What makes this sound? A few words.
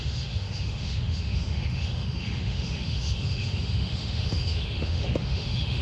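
bird flock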